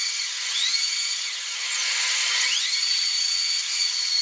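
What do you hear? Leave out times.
Electric plunge router running at speed while routing a slot through plywood, a steady high whine. Its pitch sags and recovers several times.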